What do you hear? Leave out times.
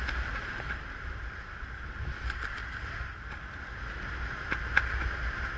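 Wind buffeting the microphone during a parachute descent under an open canopy: a steady rumbling rush with scattered small clicks.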